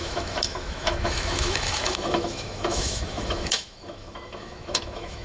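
Sharp clicks and knocks from handling metal studio light fixtures: one about half a second in and a louder one about three and a half seconds in, with a smaller one near the end.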